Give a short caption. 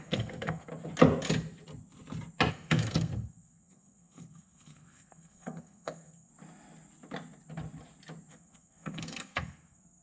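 Wrench tightening a bolt through the muffler's rubber support hanger.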